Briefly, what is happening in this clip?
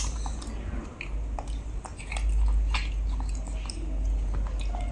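A baby macaque and a toddler chewing juicy pomelo segments: soft wet smacks and small clicks of mouths and fruit, over a low steady hum.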